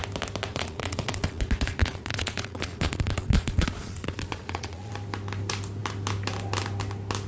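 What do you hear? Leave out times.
Close-miked crinkling and crackling: a dense, irregular run of sharp clicks from something being handled as an ASMR trigger, over a faint steady hum.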